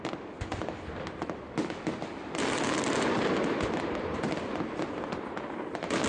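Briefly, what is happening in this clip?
Aerial fireworks display.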